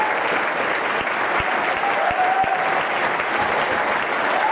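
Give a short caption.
Audience applauding steadily, with scattered whoops and cheers over the first two-thirds.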